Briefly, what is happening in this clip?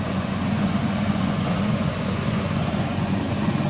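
Steady low hum with an even hiss, unchanging throughout: background machine-like noise.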